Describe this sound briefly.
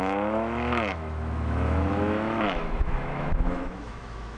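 BMW M2 CS prototype's S55 twin-turbo straight-six accelerating hard away.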